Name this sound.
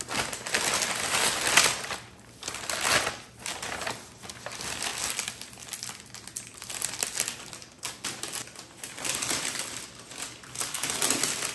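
wrapping paper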